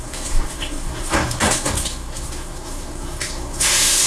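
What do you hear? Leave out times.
Kitchen utensils and dishes clattering in scattered clicks and knocks.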